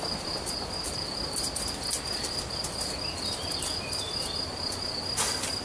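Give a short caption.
Dry cabbage seed pods crackling in small scattered clicks as they are crumbled by hand, over the steady, even high trill of a cricket.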